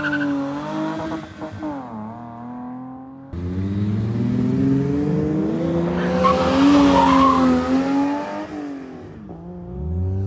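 Car engines revving and accelerating in a series of short clips. First a BMW E30's inline six with its tyres squealing as it drifts, then a VW VR6 saloon accelerating past. The engine pitch rises and falls, with a loud stretch near the middle and a fresh rise near the end.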